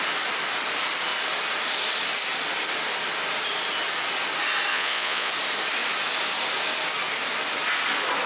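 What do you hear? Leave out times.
Steady hissing machine noise of milking parlor equipment running, with no change in rhythm or pitch.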